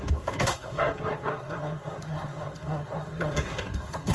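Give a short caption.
8 HP 1903 Columbus Camstopper hit-and-miss engine running.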